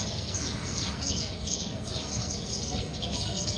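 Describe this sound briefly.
Many birds chirping in quick, dense high-pitched notes.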